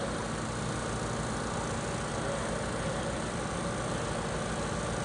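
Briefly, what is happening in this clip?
Portable bandsaw sawmill's engine running steadily while the mill saws through a log.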